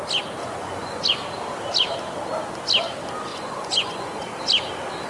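A bird calling over and over, a short call falling in pitch, six times about once a second, over faint outdoor background noise.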